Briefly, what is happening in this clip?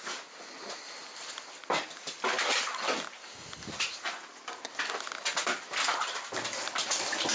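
Footsteps crunching over debris on a cluttered floor, with rustling and scattered clinks and knocks.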